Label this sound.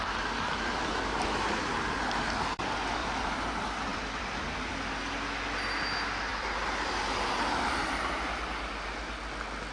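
ambulance siren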